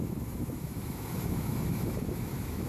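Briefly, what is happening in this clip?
Ocean surf breaking and washing ashore, with wind rumbling on the microphone.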